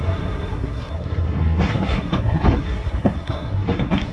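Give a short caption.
JR Shikoku 2000 series diesel express train heard from inside the car while running.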